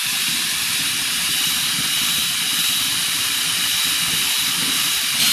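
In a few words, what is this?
hand mixer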